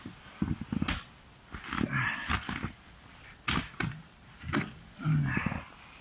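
Shovel digging snow around a stuck motorcycle: four sharp strikes of the blade, roughly a second apart, with softer scraping and shifting of snow between them.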